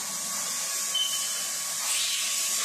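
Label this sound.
hiss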